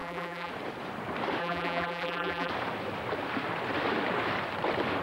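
Wind buffeting the microphone, with sea water rushing and splashing around a sailing boat under way. It grows louder about one and a half seconds in.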